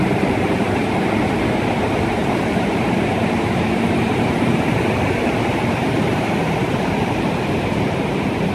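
Ocean surf breaking and washing up a sandy beach, heard as a steady rush of water.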